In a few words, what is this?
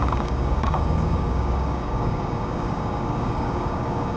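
wire handling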